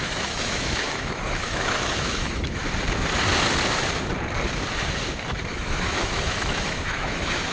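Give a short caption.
Skis hissing and scraping over packed snow, with wind rushing over the camera's microphone during a ski descent.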